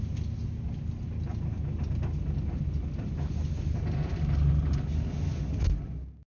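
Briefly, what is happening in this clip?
Steady low rumble of an intercity bus heard from inside the passenger cabin.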